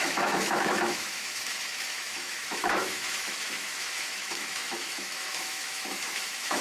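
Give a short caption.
Chopped spinach and tomato masala sizzling in a frying pan while a spatula stirs it, with two louder bursts of scraping and a few sharp knocks of the spatula against the pan.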